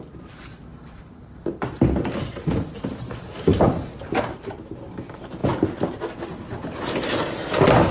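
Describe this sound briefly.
Cardboard packaging being handled: the box and its cardboard inserts scraping, rustling and knocking in irregular bursts.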